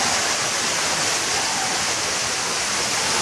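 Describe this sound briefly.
A steady rushing hiss that keeps an even level throughout.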